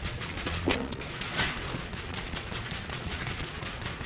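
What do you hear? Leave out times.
Handheld trigger spray bottle pumped in quick repeated strokes, each pull a short hiss of mist, spraying iron remover onto a truck's paint. A low steady hum runs underneath.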